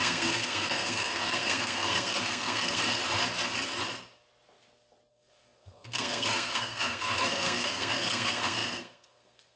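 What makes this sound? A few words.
hollow auger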